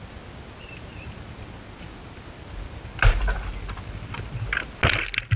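A dead tree breaking and falling. A sharp crack of wood comes about halfway through, then a loud crash as the trunk lands on or right beside the camera, followed by a few smaller knocks of falling wood.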